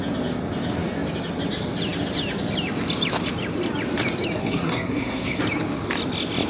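Small birds chirping: quick, high, falling chirps, thickening from about two and a half seconds in.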